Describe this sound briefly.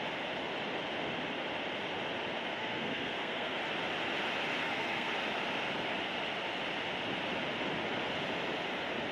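Sea surf breaking in a steady, continuous rush of whitewater.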